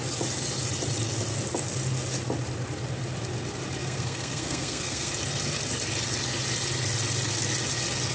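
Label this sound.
frying food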